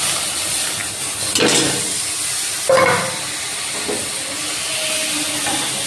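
Sugarcane jaggery sizzling in a hot metal kadai over a gas flame, the steady hiss starting suddenly as the jaggery goes into the pan and begins to melt. A spatula scrapes and knocks against the pan twice, about one and a half and three seconds in.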